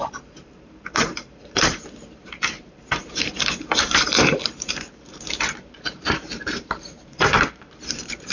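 Clear plastic shrink-wrap being torn open by its tear strip and peeled off a wooden picture-frame board: irregular crinkling and crackling of the film, with one sharp crackle near the end.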